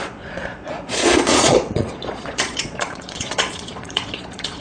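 A person slurping up a mouthful of stir-fried instant noodles about a second in, then chewing with quick short clicking mouth sounds.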